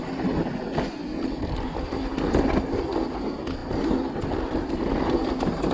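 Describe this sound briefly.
Mountain bike descending a dry dirt trail: tyres rolling over dirt and loose stones, with steady rattling and clatter from the bike.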